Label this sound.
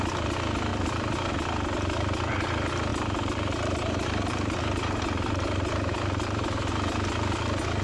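dirt bike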